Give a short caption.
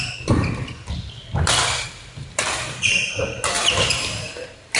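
Badminton rally: rackets striking the shuttlecock several times, with short high sneaker squeaks on the court mat and footfall thuds between the hits, echoing in a large hall.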